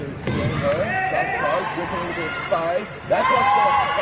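Live indoor basketball play: sneakers squeak sharply on the hardwood court, the ball bounces, and players and the bench shout. The shouting and squeaks grow loudest near the end.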